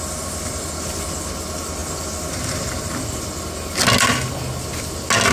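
Two short clattering knocks about a second apart near the end, as a toasted bun is taken off a toaster oven's wire rack onto a plastic plate, over a steady low background hum.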